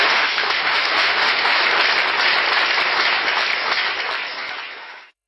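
Audience applauding: dense, steady clapping that eases a little and then cuts off abruptly about four and a half seconds in.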